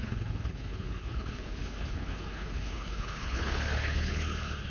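Busy street traffic of motorbikes and cars, engines running steadily, with one vehicle passing close and loudest from about three and a half to four and a half seconds in.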